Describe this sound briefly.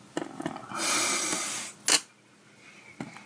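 Handling noises at a craft table: sharp clicks of small tools and pieces set down or tapped on the tabletop, between short hissing rushes.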